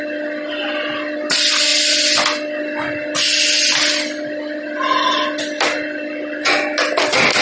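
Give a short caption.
Automatic busbar assembly line running: a steady machine hum.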